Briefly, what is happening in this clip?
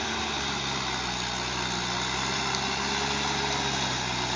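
Kubota M6040SU tractor's diesel engine running under load while it works through wet paddy mud with its rear rotary tiller, the engine note sagging and picking up again several times.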